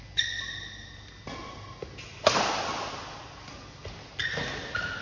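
Badminton racquets striking a shuttlecock back and forth in a rally, about five sharp hits with a short ringing ping after some. The loudest hit comes about two and a half seconds in and echoes in the large hall.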